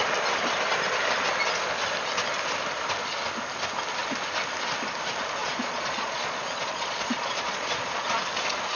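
A horse's hooves clip-clopping steadily on a gravel arena as it pulls a four-wheeled carriage, over a constant gritty rustle.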